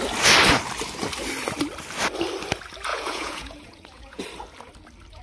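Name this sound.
water splash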